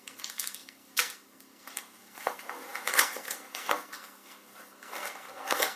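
A small cardboard box being picked up and opened by hand on a wooden table: a few sharp, irregular knocks and scrapes of cardboard and the box against the tabletop.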